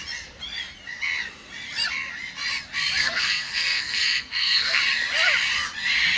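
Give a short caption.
A flock of gulls calling, many short rising-and-falling squawks overlapping one another.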